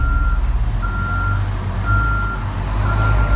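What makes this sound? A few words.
reversing alarm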